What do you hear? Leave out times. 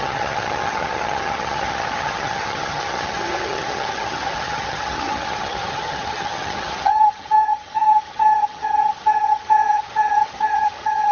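Creek water rushing down a bedrock cascade, a steady rush.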